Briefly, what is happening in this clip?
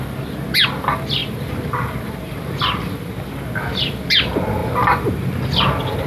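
Small birds chirping.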